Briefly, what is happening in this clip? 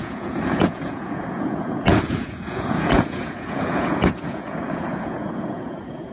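Consumer aerial fireworks going off: about fifteen sharp bangs at uneven intervals, some in quick pairs, with crackling from the bursts between them.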